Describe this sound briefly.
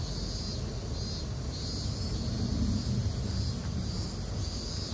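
Insects shrilling steadily in a continuous pulsing chorus, over a low background of distant voices.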